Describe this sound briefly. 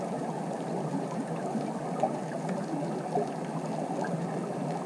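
Underwater ambient noise heard through a camera's waterproof housing: a steady, muffled wash of fine crackle, with no breathing or bubble bursts.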